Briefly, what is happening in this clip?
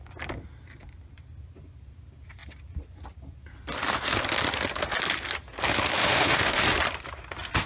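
Crumpled packing paper rustling and crinkling as hands dig through a cardboard shipping box.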